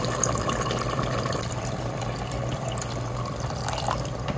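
Water pouring steadily in a thin stream into a multicooker bowl, splashing onto rice and liquid as the bowl fills.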